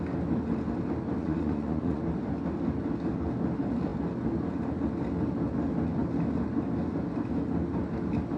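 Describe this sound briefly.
Beko WTK104121W front-loading washing machine on a drum clean cycle: the empty drum turns steadily, churning and sloshing sudsy water, over a steady hum from the machine.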